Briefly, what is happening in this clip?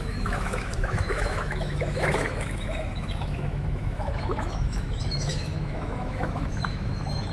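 Beachside outdoor ambience: a steady low rumble of wind and surf, with scattered faint sounds above it.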